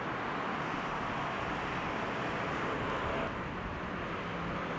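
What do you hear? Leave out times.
Jet airliner engines at high power, a steady roar with faint steady hums underneath, as a Boeing 787 makes its takeoff run and rotates.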